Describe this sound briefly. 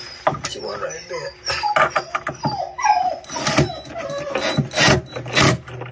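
Cordless drill driving the screws that hold a faucet's valve bodies under a sink. It runs in short bursts.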